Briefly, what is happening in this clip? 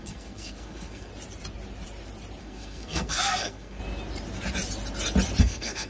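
Kitchen knife slicing a raw sea bream fillet on a wooden cutting board.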